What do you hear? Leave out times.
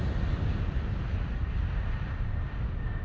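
Rushing roar of a fast vehicle that has just gone by, fading away slowly.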